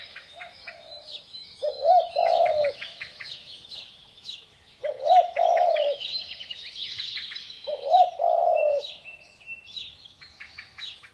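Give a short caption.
Birdsong.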